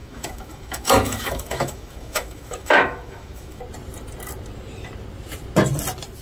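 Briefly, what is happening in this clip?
Hands working among the ribbon-cable connectors and tape labels on a printer's motherboard: scattered small clicks, rubbing and scratching of plastic and tape.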